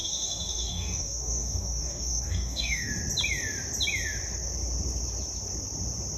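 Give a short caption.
A steady high-pitched insect chorus.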